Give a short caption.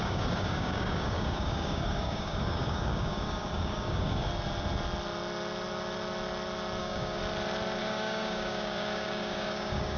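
DJI Phantom 2 quadcopter's four brushless motors and propellers whining, heard from the camera on the drone itself, the pitch wavering as the motors speed up and slow.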